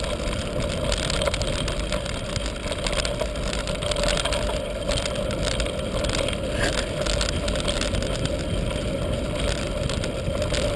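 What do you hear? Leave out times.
Mountain bike rolling fast down a dirt and gravel trail: a steady rush of wind buffeting the camera's microphone mixed with tyre noise and rattle of the bike.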